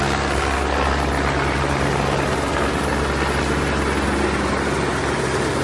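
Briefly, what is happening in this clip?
Engine drone, steady and continuous, with a low hum.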